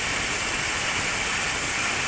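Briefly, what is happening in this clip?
Steam train running steadily: a continuous hiss of steam.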